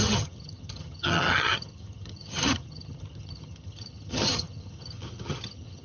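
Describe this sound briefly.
A man's voice giving several short grunts and breaths of effort, with brief rustles between them, over a faint steady chirping of crickets.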